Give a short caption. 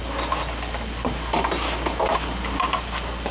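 Irregular small clicks, taps and light rattles of hard plastic parts being handled at close range, as of a cheap desk lamp whose base has just come off being fiddled with and put back together.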